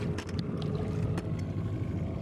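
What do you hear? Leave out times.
Boat motor running steadily at trolling speed, with scattered knocks and splashes as a hooked walleye thrashes at the surface beside the hull.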